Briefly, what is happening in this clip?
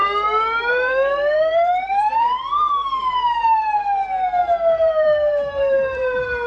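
A siren wailing slowly.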